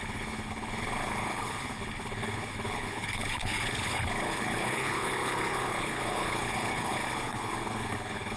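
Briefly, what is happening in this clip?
Quad bike (ATV) engine running while riding, with a few sharp knocks.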